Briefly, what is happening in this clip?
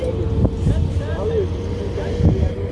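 Busy roadside street sound: vehicles running past and background voices of people nearby, with a few light knocks.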